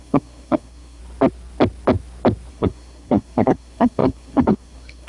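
Common sea robin grunting: a string of short, sharp knocks from its drumming swim bladder. The knocks are spaced irregularly at first, then come in quick pairs and clusters after about three seconds.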